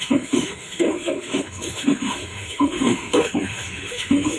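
Metal spoon stirring milk in a metal saucepan, scraping and clinking against the pan's side and bottom in irregular strokes, two or three a second, with a sharper knock about three and a half seconds in and another near the end.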